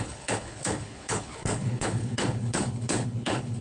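Claw hammer pounding on a wooden stair handrail joint being fixed back in place: a rapid, even run of sharp blows, about three a second.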